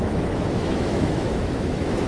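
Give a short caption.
Ocean surf breaking and washing up a sandy beach among rocks: a steady low rush.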